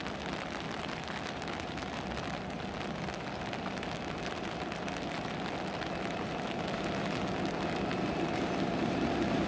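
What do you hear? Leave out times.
Steady hiss of rain falling.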